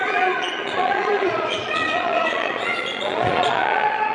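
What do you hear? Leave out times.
Basketball being dribbled on a hardwood gym floor during a game, with spectators' voices and shouts echoing in the hall around it.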